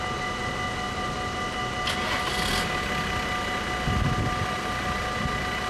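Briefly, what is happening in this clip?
A passenger train passes over an automatic half-barrier level crossing with its wheels clattering on the rails, while the crossing's warning bells ring steadily.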